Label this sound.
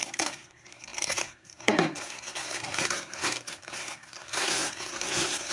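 plastic bag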